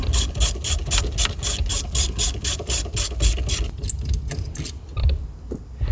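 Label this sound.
ratchet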